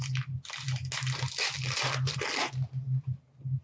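A hockey card pack's wrapper being torn open and crinkled by hand, a dense rustling that is heaviest in the middle and dies away before the end as the cards come out.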